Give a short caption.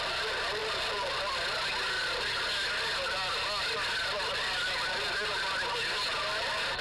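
CB radio putting out a loud, distorted voice transmission, the speech too garbled for words to come through, over a steady low hum.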